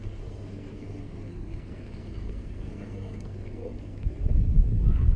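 Spinning reel being cranked close to the microphone as a hooked trout is reeled in: a faint steady low hum that turns into a much louder, rough low noise about four seconds in.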